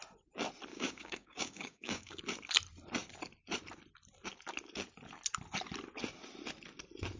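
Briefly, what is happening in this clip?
A person chewing and crunching kimchi close to the microphone.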